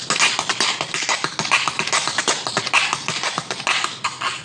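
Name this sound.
tap shoes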